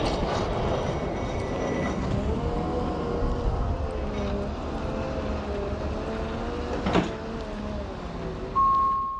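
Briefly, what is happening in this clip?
Cat 930M wheel loader's diesel engine running under load while it pushes snow with a Metal Pless pusher, its pitch wavering.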